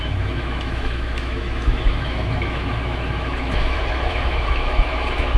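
Steady rushing noise with a low rumble underneath, starting abruptly out of silence.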